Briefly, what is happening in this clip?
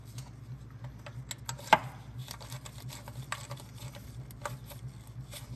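Quarter-inch drive ratchet clicking in short strokes as the thermostat housing bolts are snugged down with even turns.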